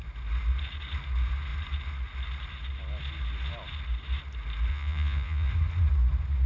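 Wind buffeting the action camera's microphone in a gusting low rumble, over the hiss and splash of water as a kiteboard skims across shallow water; it grows louder toward the end.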